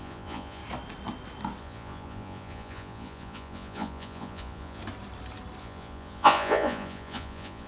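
Scissors snipping and plastic packaging rustling as a wrapped parcel is cut open, in scattered small clicks and crinkles. About six seconds in comes one loud, short burst that falls in pitch.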